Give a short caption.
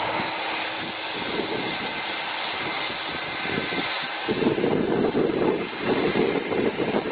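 Twin jet engines of a Boeing 767-300 on final approach to land.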